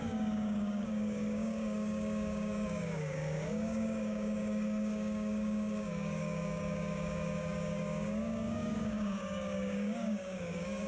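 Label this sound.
drone motors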